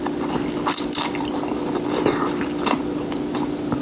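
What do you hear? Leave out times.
A person chewing a mouthful of instant cup ramen noodles.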